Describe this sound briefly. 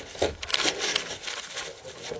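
Close rustling and scraping with scattered light knocks and clicks: clothing and gear rubbing and shifting while the shooter handles his scoped hunting rifle in a wooden shooting box.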